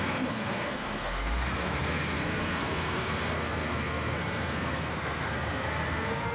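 Jingong wheel loader's diesel engine running steadily with a low hum as the loader scoops gravel and drives with a loaded bucket.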